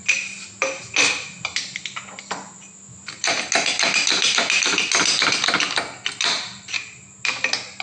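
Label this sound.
metal tapping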